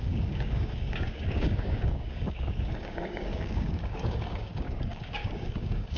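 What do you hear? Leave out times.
Wind buffeting the microphone of a mountain bike riding fast down a dirt forest trail, over the rumble of the tyres rolling on the ground, with frequent short knocks and rattles as the bike goes over bumps.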